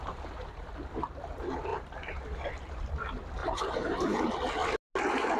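Choppy sea waves lapping and splashing, with strong wind buffeting the microphone as a steady low rumble. The audio cuts out briefly twice.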